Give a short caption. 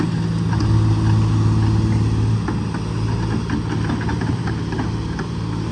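Case 125B excavator's diesel engine running under working load as the bucket digs out tree stumps. The engine note swells and eases several times as the hydraulics take up the load.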